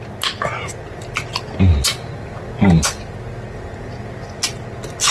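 Close-miked mouth sounds of a man eating turkey wing meat by hand: a handful of sharp, wet lip smacks and two short, low hums of enjoyment about one and a half and two and a half seconds in.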